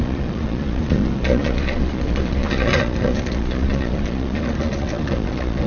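A hamster nibbling and gnawing a thin dried treat: faint, quick crunching clicks, busiest in the middle.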